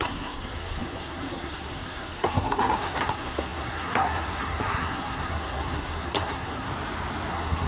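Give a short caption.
Sweet potato slices sizzling on a hot Blackstone flat-top griddle over a steady low hum, with a few light clicks and taps as slices are set down on the griddle from a foil pan.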